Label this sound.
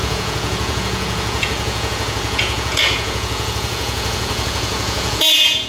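horn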